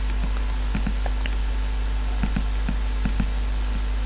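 Steady low mains hum with faint, irregular clicks from a computer mouse being used to draw.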